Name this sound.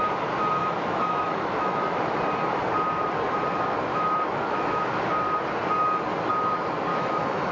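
reversing beeper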